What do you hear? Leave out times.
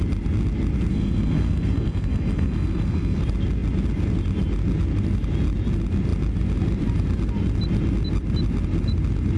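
Steady low rumble of a Boeing 757-200's engines and airflow, heard inside the passenger cabin during the descent.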